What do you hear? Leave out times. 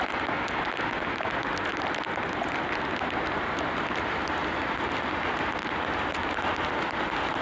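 Two horses pulling a carriage across wet ground: scattered hoof clops and wheels rolling, over a steady hiss of rain.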